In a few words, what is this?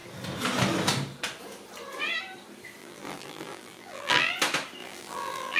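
kitten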